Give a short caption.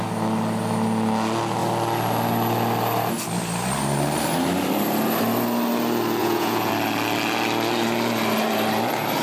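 Diesel engine of a pulling semi-truck under full throttle as it drags a sled.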